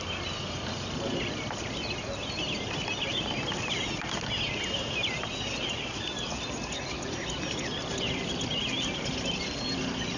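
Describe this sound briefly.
Birds chirping and trilling in the background over a steady low outdoor rumble.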